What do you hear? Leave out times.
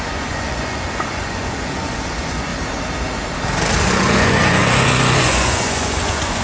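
Street traffic: motor vehicles running and passing with a low engine rumble.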